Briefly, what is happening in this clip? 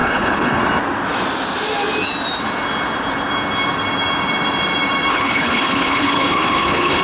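Adelaide Metro 4000 Series electric train arriving and standing at a platform with a steady rumble.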